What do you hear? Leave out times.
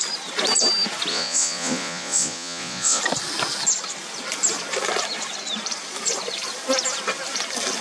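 Chirping wildlife ambience: many short high chirps that drop in pitch and a few brief steady whistles, over scattered clicks and rustles.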